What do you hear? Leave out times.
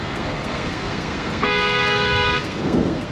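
Steady rush of wind and tyre noise from a moving car on a wet road.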